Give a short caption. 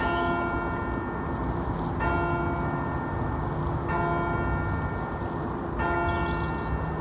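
A church bell striking the hour for six o'clock.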